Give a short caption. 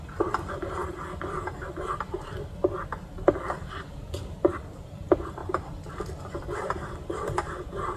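Kitchen utensils scraping, rubbing and clinking as food is prepared, with a steady low rumble underneath.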